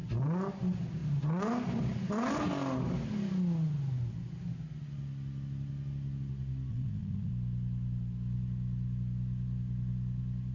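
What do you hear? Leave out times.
2005 Nissan 350Z's 3.5-litre V6 running through an APEXi aftermarket exhaust, idling steadily.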